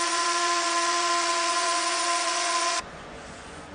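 Triton router spinning at speed with a small round-over bit on the edge of a Tasmanian blackwood slab: a steady whine over hiss. It cuts off abruptly about three seconds in, leaving faint room tone.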